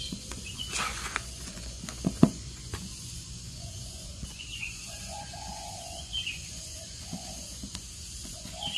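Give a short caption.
Soft scraping and scattered small clicks as hands and a paintbrush work loose coco-peat potting mix around a coconut.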